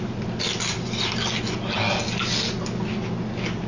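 Paper napkin rustling in a few short crinkles while food is handled at the counter, over a steady low hum.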